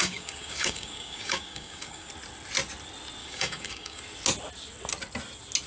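Metal needles on an LK150 knitting machine's needle bed being pushed forward one at a time with a hand tool, bringing them into working position for a cast-on. Each needle gives a sharp click, about eight in all, spaced unevenly, roughly one every second.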